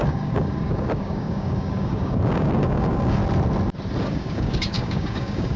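Wind buffeting the phone's microphone: a loud, steady low rumble with a few faint clicks, changing briefly about three and a half seconds in.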